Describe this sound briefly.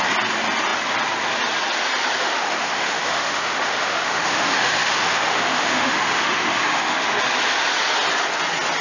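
Lionel GP20 O-gauge toy diesel locomotive running steadily around three-rail track, its electric motor whirring and wheels rattling on the rails.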